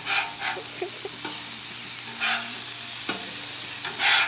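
Burger patties and hot dogs sizzling on a Blackstone flat-top griddle: a steady frying hiss, with a few short louder bursts of sizzle and a faint low steady hum underneath.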